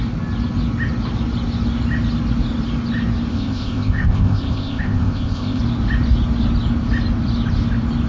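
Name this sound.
birds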